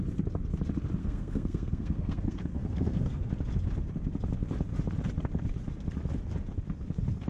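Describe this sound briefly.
Strong storm wind beating on a Kamp Rite tent cot's rainfly, the fabric flapping and rattling rapidly, with heavy wind buffeting on the microphone.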